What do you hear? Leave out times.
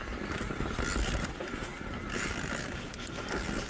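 Electric mountain bike rolling down a gravel and dirt forest trail: a steady crunch and rumble of the tyres over loose stones, with scattered knocks and rattles from the bike over bumps and a faint steady high whine.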